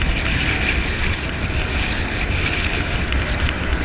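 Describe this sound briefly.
Wind rumbling over a bicycle-mounted GoPro's microphone as the bike rolls along a paved path, with traffic hiss from cars on the road alongside, swelling a few times as they pass.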